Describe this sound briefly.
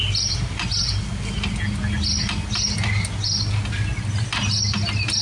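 Birds chirping.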